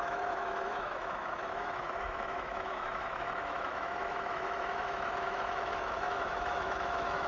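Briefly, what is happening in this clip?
WPL C24 RC truck's electric motor and gearbox running with a steady whine as it drives on dirt.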